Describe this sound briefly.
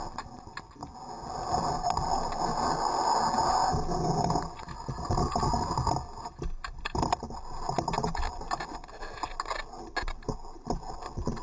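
Underwater sound through a camera housing.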